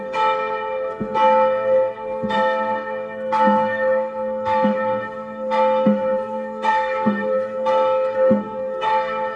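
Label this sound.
church bell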